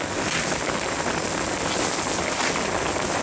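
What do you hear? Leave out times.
Spicy chicken ramyeon broth boiling hard in a wide cast-iron cauldron lid, a steady bubbling sizzle with a few louder hissing swells as it is stirred with metal tongs. Now and then the tongs click against the pan.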